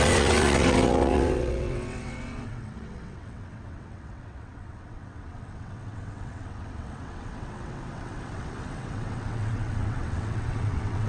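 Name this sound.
motorcycle exhaust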